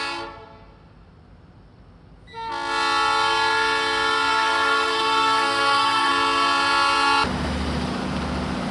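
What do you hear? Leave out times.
Diesel locomotive's air horn sounding a chord of several tones.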